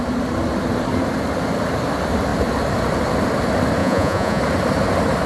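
Rushing water of a shallow river rapid, a steady even rush over rocks and ice.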